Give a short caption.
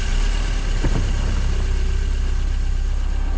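Volvo 245's red block four-cylinder engine idling steadily shortly after a cold start.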